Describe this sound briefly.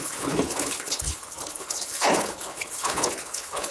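Water dripping off the edge of a corrugated slate roof in rain and wet snow: faint, irregular drips and splats, a few of them louder.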